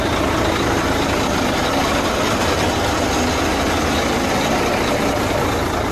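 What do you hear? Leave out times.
Mercedes-Benz Actros 2641 tipper truck's V6 diesel engine running steadily while driving the hydraulics that raise the Meiller tipper body on its ram.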